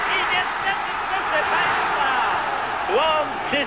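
Stadium crowd cheering a goal, the roar swelling to a peak midway and easing off, with a man's voice over it near the end.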